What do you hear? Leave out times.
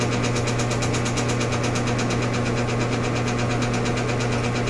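A steady, unchanging low machine hum.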